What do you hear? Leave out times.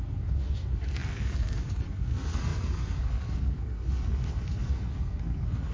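A steady low rumble.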